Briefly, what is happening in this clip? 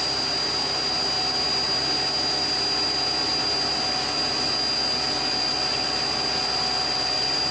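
LMW JV Kraft 5-axis vertical machining centre milling, its spindle giving a steady high whine over continuous cutting and machine noise.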